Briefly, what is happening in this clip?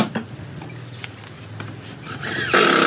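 Bench woodworking on pine beams.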